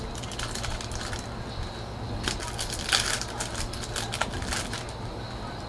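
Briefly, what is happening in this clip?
Foil trading-card pack wrappers crinkling and tearing as packs are pulled open by hand: faint, in scattered bursts of crackle.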